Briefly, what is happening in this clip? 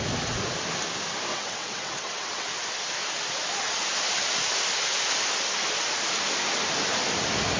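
Steady, even hiss of outdoor background noise, brightest in the high end.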